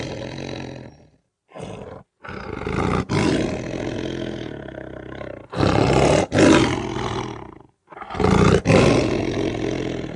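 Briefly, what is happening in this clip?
A lion roaring repeatedly.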